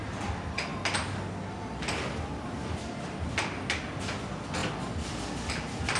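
Air hockey puck clacking against the plastic mallets and the table's rails in a quick rally, a dozen or so sharp hits at irregular intervals, over steady background noise.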